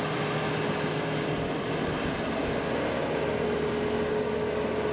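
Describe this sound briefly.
Kubota V3300T four-cylinder diesel engine of a Jacobsen HR9016 mower running steadily, with a steady whine over the engine note.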